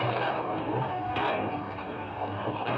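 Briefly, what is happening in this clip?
L&T-Komatsu tracked hydraulic excavator working: its diesel engine running steadily under load while the bucket digs and loads soil.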